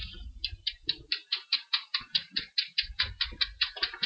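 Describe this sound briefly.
Chef's knife thinly slicing the scored white part of a green onion on a plastic cutting board.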